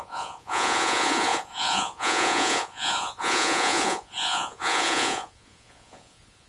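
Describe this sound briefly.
A person blowing by mouth onto wet acrylic paint to push it outward across the panel (Dutch pour technique).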